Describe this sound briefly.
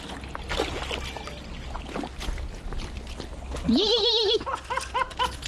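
A hooked redfin perch splashing at the surface while it is reeled in on a spinning reel.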